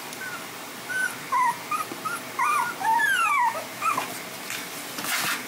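Five-week-old Chinese Crested puppies whimpering and yipping in a string of short, high squeaks while play-fighting, with one longer falling whine about three seconds in. A brief scuffing noise comes near the end.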